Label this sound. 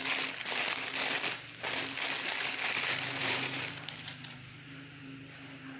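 plastic wrapping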